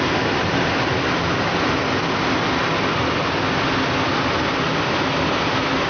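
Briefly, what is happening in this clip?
Steady noise of jet engines and rushing air inside the cockpit of a three-engined jet airliner climbing out with flaps just retracted.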